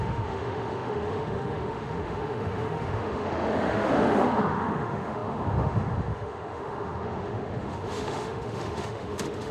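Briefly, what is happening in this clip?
Riding noise from a Surly Bridge Club bicycle under way: tyre and wind rush with a steady hum, slowly growing quieter.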